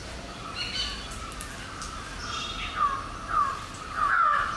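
A bird calling four times in quick succession in the second half, short calls that fall in pitch at the end and grow louder each time, the last two much the loudest.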